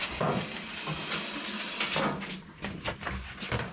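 Knocks and clatter of ratchet tie-down straps and their hooks being unhooked and set down on a steel motorcycle lift table, with one sharp knock about half a second in.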